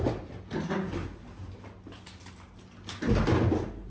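Two baby monkeys scuffling and tumbling on a tiled floor: uneven bumps and rustles, with a louder scuffle about three seconds in.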